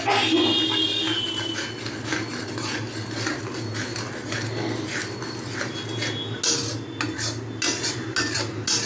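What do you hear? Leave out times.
A metal spatula scraping and clinking against a metal kadai as a spice-paste gravy with water is stirred. There are short squeaks of metal on metal now and then, over a steady low hum.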